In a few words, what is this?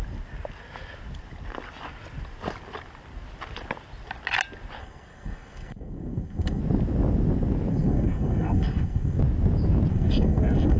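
wind noise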